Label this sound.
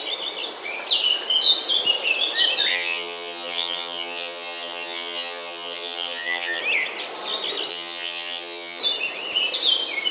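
birds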